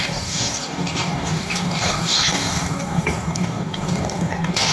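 Burning vehicles at a distance: scattered small pops and crackles over a steady low hum and hiss, then a single sharp bang near the end, the loudest sound.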